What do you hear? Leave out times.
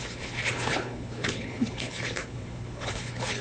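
Soft rustling and light taps of paper and sticker sheets being handled on a planner, with a low steady hum underneath.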